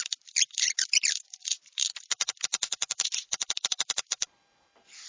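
Pneumatic stapler firing staples into the wooden bars of beehive frames held in an assembly jig, a rapid run of sharp snaps about ten a second. Before it come a few scrapes and squeaks of the wooden slats being pressed into place by hand.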